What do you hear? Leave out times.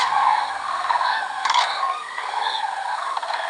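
After a brief rustle, a flock of wild geese honks in flight, many calls overlapping.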